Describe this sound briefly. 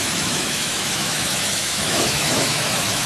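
Pressure washer spraying a jet of water over a car's interior door panel and dashboard: a steady hiss of spray.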